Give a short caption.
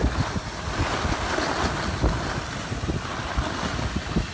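Skis scraping and chattering on packed snow, with wind noise on the microphone. A snowmaking gun adds a hiss and a faint hum.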